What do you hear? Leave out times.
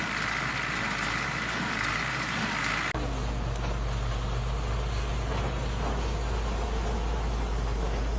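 Tractor engine and a small square hay baler running, with a steady mechanical clatter and a thin whine.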